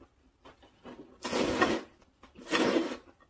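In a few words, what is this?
noodle slurping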